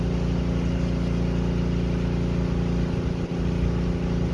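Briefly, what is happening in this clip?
PowerStroke gas pressure washer's small engine running steadily under load.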